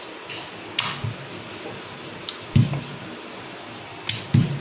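Wooden rolling pin rolling out dough on a marble rolling board: scattered light clicks and two heavier thumps, about three seconds in and near the end, as the pin knocks and rocks on the board.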